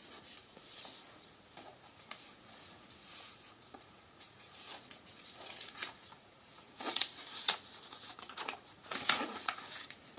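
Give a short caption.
A sheet of A4 paper being folded and creased by hand, pressed flat against a wooden tabletop.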